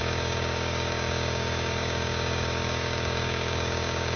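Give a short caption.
Compressor nebulizer running steadily: its air compressor makes a constant hum with overtones over an even hiss.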